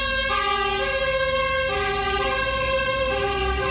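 Fire engine's two-tone siren sounding in a steady high-low alternation, each tone lasting under a second, over the low rumble of the truck's engine and the traffic.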